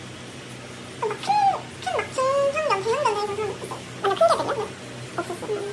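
A small dog whining: a run of high, wavering cries that slide up and down in pitch, a short break, then a few more short whines near the end.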